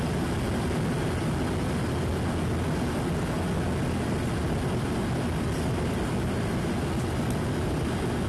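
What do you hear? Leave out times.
Steady, loud, deep drone of a turboprop airliner's engines and airflow, heard inside the passenger cabin during the descent.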